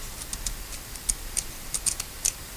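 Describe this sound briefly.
Light, quick clicks and scratches of a small steel pick working the grease out of an opened miniature ball bearing.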